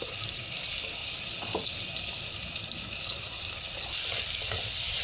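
Ground pork and oil sizzling in an enamelled cast-iron pot, with a few light knocks. The sizzle gets louder about four seconds in, as chopped onion goes into the hot oil and is stirred.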